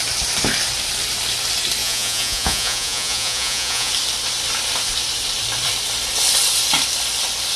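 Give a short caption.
Whole papio (juvenile trevally) pan-frying in hot oil with a steady sizzle, with a few light clicks scattered through.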